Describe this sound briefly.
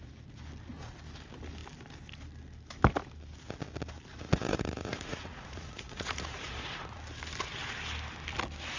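Hands crushing a dry sand-cement chunk, its gritty crumbs crackling and pouring into wet mud in a plastic tub. A few sharp cracks stand out.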